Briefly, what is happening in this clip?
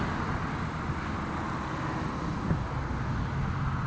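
Traffic on a busy road: steady tyre noise with the engine hum of passing cars rising and fading.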